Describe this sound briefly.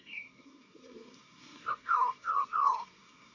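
Guinea pig wheeking.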